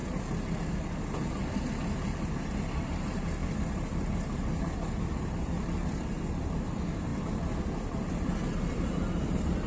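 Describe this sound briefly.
Metre-gauge passenger train in motion, heard from aboard a coach: a steady low rumble that does not change.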